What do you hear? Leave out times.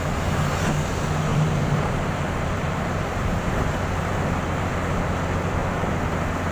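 Motorbike ride through jammed city traffic: a steady low engine hum under a constant wash of surrounding cars and motorbikes.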